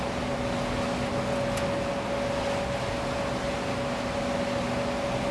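Steady mechanical drone of a river cruise boat's machinery heard on the open deck: a constant hum with one clear steady tone, over an even rushing noise.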